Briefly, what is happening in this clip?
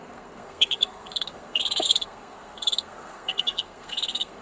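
Shelduck ducklings calling close to the microphone: short, high-pitched peeping calls, often two or three in quick succession.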